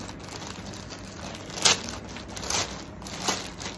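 Plastic courier mailer bag crinkling and rustling as it is handled and opened, with a few sharp crackles, the loudest about two seconds in.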